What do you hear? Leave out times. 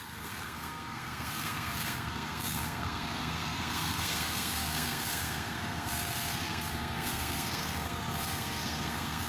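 Two-stroke backpack brush cutter running at high revs while cutting grass.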